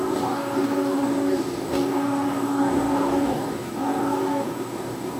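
Romi C420 CNC lathe's axis servo drives whining as the slides are jogged from the control, in three moves that start and stop, with a small click as the second begins.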